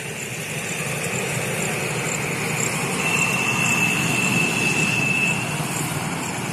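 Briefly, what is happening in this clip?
Outdoor background noise.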